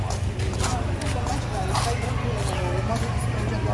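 Indistinct chatter of several people around the camera, with a few scattered footsteps.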